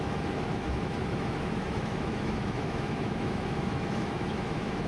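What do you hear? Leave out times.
Steady rumble and hiss inside an Airbus A321 cockpit as the airliner taxis, with a thin steady whine over it.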